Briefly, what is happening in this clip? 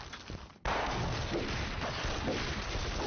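Heavy battle gunfire: many guns firing at once, shots coming thick and fast.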